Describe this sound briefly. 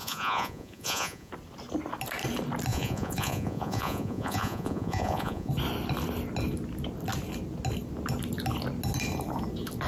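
A person chewing and slurping instant ramyun noodles close up.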